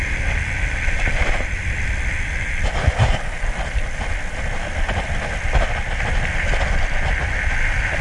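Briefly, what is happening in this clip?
Wind buffeting the microphone and bicycle tyre and road noise while riding at speed.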